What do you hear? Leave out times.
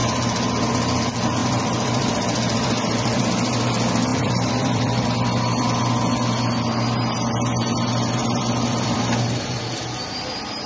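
Automatic parts washer running, its pump motor humming steadily while water sprays from the spray bar onto the parts basket with a steady hiss.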